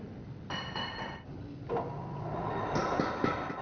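A metal lathe starts up about two seconds in and runs with a steady whine, with a quick series of sharp ticks near the end. Before it, a brief metallic ringing clink.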